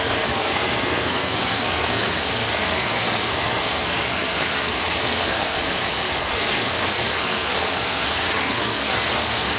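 Steady, even rushing noise on the flight deck of a Boeing 727-200 descending on approach, a constant hiss of air and engine noise with no change in level.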